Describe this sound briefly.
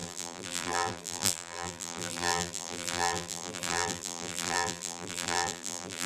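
6 HP Otto sideshaft hit-and-miss gas engine running.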